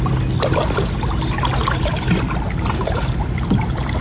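Lake water lapping and trickling, with small scattered splashes over a steady low hum.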